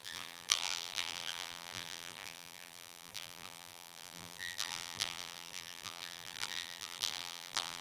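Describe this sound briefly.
Badminton rally.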